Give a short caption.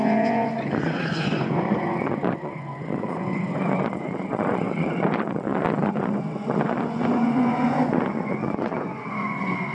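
Subaru Impreza and Honda Civic race car engines being driven hard, their notes climbing and falling over and over through the run, with tyres squealing at times.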